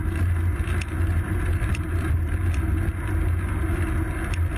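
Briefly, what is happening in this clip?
Steady, loud low rumble of a road bike rolling over asphalt, picked up as vibration through a seat-post-mounted GoPro Hero 2 and its housing, with faint ticking clicks throughout.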